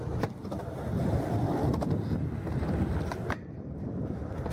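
Skateboard wheels rolling on concrete with a steady rumble, broken by a few sharp clacks of the board hitting the ground: one about half a second in, two close together past the three-second mark, and one near the end.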